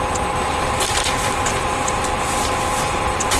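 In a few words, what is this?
room tone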